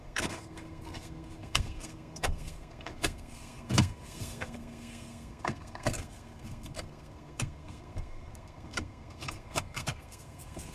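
Plastic interior trim panel being handled and pressed back into place on the console: a scattered series of light clicks and knocks, over a faint steady hum.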